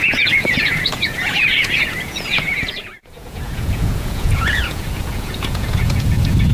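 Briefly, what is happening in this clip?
A flock of helmeted guineafowl chattering: a dense run of short, harsh calls repeated over and over.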